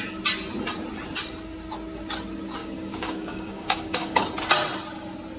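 Metal parts clicking and clacking on an intercooler core builder machine over a steady machine hum: about ten sharp knocks, several in quick succession about three and a half to four and a half seconds in.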